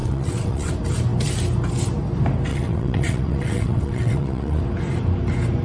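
A spatula scraping damp graham-cracker crumbs from a mixing bowl into a springform pan: repeated short, irregular scrapes and rubs over a steady low room hum.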